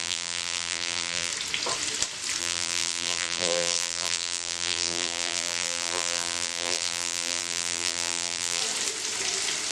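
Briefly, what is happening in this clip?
Sliced onions and green chillies sizzling steadily in hot oil in a nonstick pan as they begin to sauté, stirred now and then with a wooden spatula that makes short scraping strokes.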